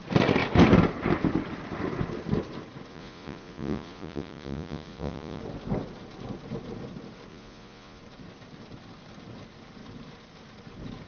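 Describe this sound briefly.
Thunderstorm.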